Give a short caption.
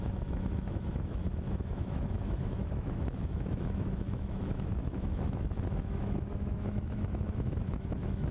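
Sport motorcycle at highway speed, about 140 km/h: a steady rush of wind on the microphone over the engine's drone.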